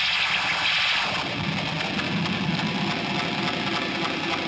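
Lo-fi live punk band sound off an old tape: distorted electric guitar with a hissing wash. The hiss fades about one and a half seconds in, leaving a droning, held guitar tone.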